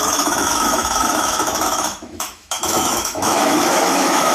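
Toy police car whirring as a child pushes it fast across a hard floor, a steady mechanical whirr that dips briefly about two and a half seconds in and picks up again, louder near the end.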